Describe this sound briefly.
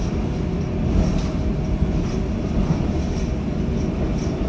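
Seoul Subway Line 4 electric train running between stations, heard from inside the passenger car: a steady rumble of wheels on the track with scattered clicks over the rails and a faint steady hum.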